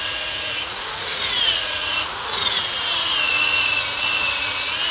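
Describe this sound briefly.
Handheld rotary tool grinding and cleaning the sole of a horse's hoof.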